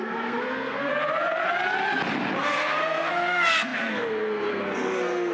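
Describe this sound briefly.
Lamborghini engine and exhaust under hard acceleration, the pitch climbing in a long pull.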